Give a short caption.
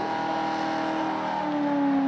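A 1967 Ford Fairlane's 427 big-block V8 held at high revs through a burnout, its rear tyres spinning and smoking on the pavement.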